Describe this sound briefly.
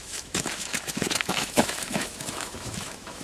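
Water with young fish tipped out of a plastic tub into a lake.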